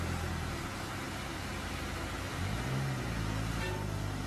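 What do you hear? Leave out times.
Diesel engine of a container tractor-trailer labouring at high revs under heavy load while its drive wheels spin and smoke on the steep, broken road surface.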